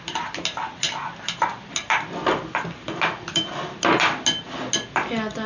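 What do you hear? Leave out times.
Wooden spoons knocking and scraping against glass bowls as two batches of thickening homemade slime are stirred, in irregular clacks.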